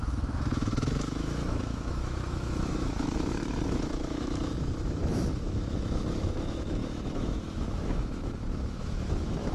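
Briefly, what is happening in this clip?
Dirt bike engine running steadily under way on a dirt trail, heard from the rider's own bike, its note wavering a little with the throttle, mixed with rumbling road and wind noise on the microphone.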